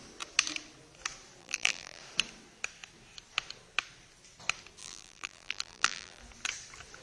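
A run of light, irregular clicks and taps as a phone camera and its stand are handled and repositioned to point down at the table.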